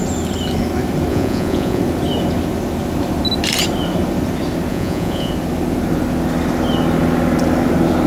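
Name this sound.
camera shutter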